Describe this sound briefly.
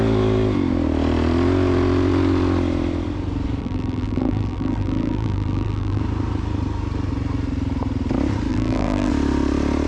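Single-cylinder dual-sport motorcycle engine running under way on a dirt road, rising and falling in pitch with throttle and gear changes.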